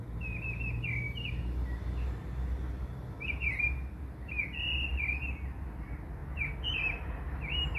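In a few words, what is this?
bird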